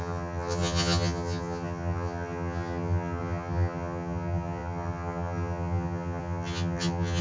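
Steady low outdoor rumble, with two short runs of crisp crackles or clicks, one about half a second in and one near the end.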